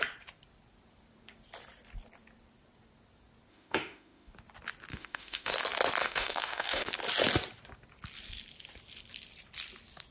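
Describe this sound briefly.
Hands working slime and clay toppings in a glass bowl.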